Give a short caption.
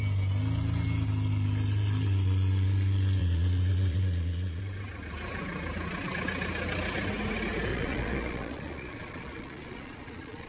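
Motor vehicle engine sounds in a string of segments that change abruptly.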